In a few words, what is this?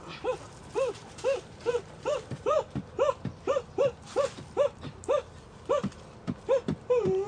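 puppy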